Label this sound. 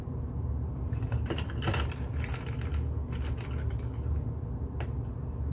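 tapping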